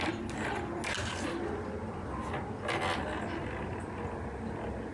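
A kitten batting a plastic marker pen about on a hard desktop: light taps and knocks of the pen against the desk. There is a sharp click about a second in, another near the middle and a fainter one near the end.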